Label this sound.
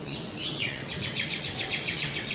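bird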